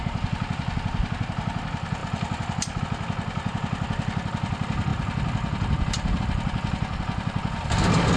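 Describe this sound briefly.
13 HP Honda engine of a band sawmill running at low speed, with scattered short clicks and knocks.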